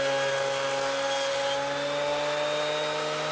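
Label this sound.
planer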